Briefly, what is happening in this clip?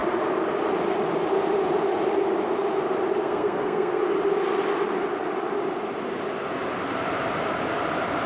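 Moscow metro train running at speed, heard from inside the passenger car: a steady loud roar of wheels on rail with the whine of the traction motors.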